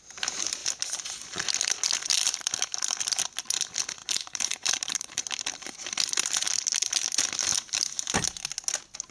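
Clear plastic packaging bag crinkling and crackling in quick, irregular bursts as it is opened and a silicone phone case is pulled out of it; the crinkling dies down shortly before the end.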